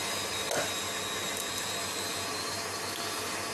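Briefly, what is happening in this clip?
Eggs being cracked against the rim of a plastic tub.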